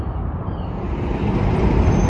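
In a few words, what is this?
traffic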